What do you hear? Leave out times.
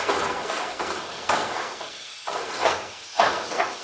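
Thin sheet-metal plates being bent and handled on a steel frame with a homemade angle-iron bending tool: irregular metallic clanks, knocks and rattles, some with a short ring from the sheet.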